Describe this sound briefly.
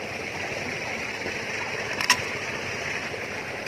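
Shallow stream water running steadily.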